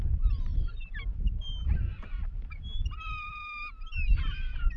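A flock of gulls crying and squabbling, many short calls overlapping, with one long drawn-out call about three seconds in, over a steady low rumble.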